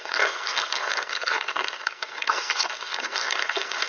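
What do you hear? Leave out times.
Irregular clicking and rustling handling noises.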